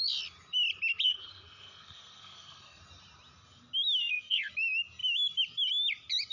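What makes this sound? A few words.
songbird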